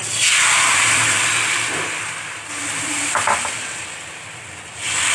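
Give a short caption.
Fermented rice appam batter sizzling as it hits a hot, oiled iron kadai.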